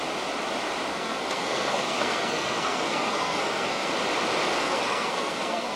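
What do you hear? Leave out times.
Small waves breaking and washing up on a beach.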